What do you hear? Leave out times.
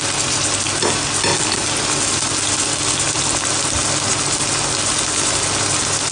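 Sliced onions sizzling in hot oil in a non-stick pan. A slotted spatula stirs them.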